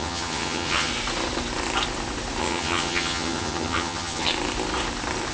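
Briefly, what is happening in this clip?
Kitten purring steadily, with faint short scratchy strokes of a metal-toothed grooming brush through its fur.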